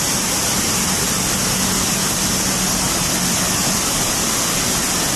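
Steady rushing of a shallow river running over rocks, an even hiss that holds level throughout.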